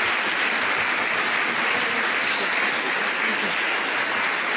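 Audience applauding steadily, a dense, even clatter of many hands clapping.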